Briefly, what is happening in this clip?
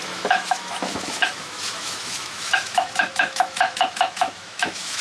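Crinkle-cut knife chopping fresh fruit (pineapple, guava) on a wooden chopping board.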